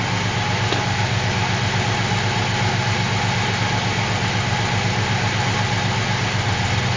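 1967 Oldsmobile Delmont 88's Olds 350 two-barrel V8 idling steadily, warming up after a cold start.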